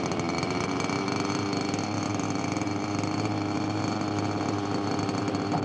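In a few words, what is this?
model engine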